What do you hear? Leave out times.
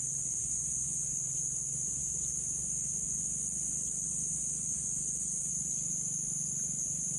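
Steady, high-pitched chorus of insects chirring without a break.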